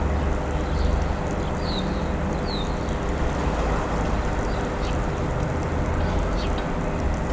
Platania, Crete, from the roof of abandoned house
standing on a roof of abandoned house and listening to soundscape